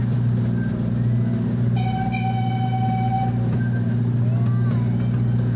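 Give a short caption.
Miniature park train running steadily, its engine drone steady under the ride.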